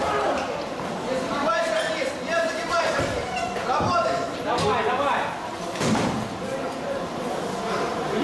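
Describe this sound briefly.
Padded practice swords striking round shields and padded armour.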